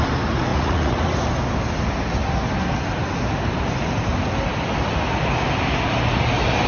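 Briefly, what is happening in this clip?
Steady street noise of city traffic mixed with wind on the microphone, with a fluctuating low rumble.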